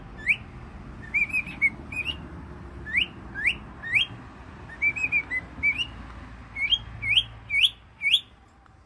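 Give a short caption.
Cockatiels calling.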